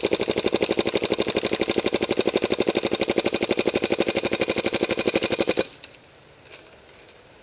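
MacDev Clone VX electropneumatic paintball marker firing in PSP ramping mode, an even stream of about twelve shots a second that stops suddenly about five and a half seconds in. Near the end it fires three more single shots in quick succession.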